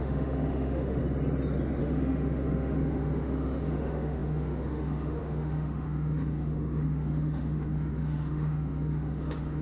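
Engine of the vehicle carrying the camera, running steadily at an even speed as it drives slowly along a grass track.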